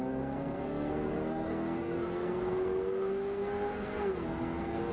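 A Chevy SS's LSA-supercharged 6.2-litre V8 accelerating hard, heard from inside the cabin. Its pitch rises steadily, dips briefly about four seconds in, and then holds level.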